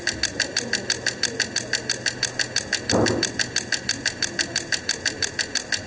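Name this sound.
egg timer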